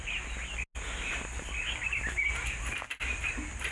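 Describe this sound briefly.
Small birds chirping in many short, scattered calls over a steady low rumble, with two brief dropouts.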